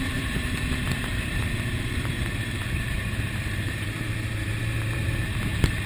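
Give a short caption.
Onboard sound of a 2001 Kawasaki ZX-6R's inline-four engine running at low revs in slow traffic, under a steady haze of wind and road noise.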